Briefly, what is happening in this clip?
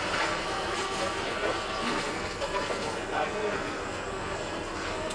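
Inside a city bus under way.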